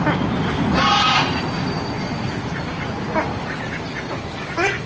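Domestic ducks quacking: one loud quack about half a second in, then a few fainter calls.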